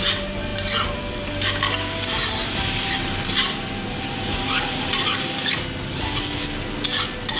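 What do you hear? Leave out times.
Shirataki noodles and pickled mustard greens stir-frying in oil in a hot wok: a steady sizzle, with irregular scrapes and clatters of a utensil stirring against the pan.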